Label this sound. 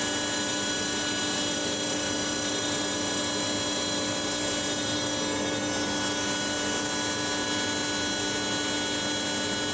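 electrical hum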